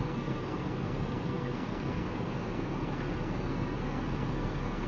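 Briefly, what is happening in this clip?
Steady street traffic noise, with the diesel engine of a double-decker bus idling close ahead.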